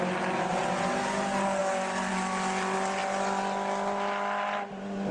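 Race car engine running hard at high revs, its note steady and rising slightly. About four and a half seconds in it breaks off briefly, then picks up again.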